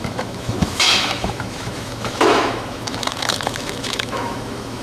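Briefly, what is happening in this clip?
Cardboard box and its packaging being opened and handled: irregular rustles, scrapes and light knocks, a few louder than the rest.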